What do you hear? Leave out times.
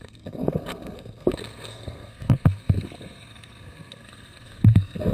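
Underwater sound heard through a GoPro dive housing: irregular sharp knocks and clicks, about five loud ones, between bursts of gurgling bubbles and water movement.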